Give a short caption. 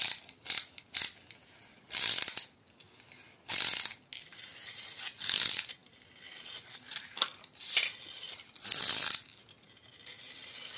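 Geared wheel motor of a small plastic toy car whirring in strokes as a hand pushes it back and forth across a concrete floor.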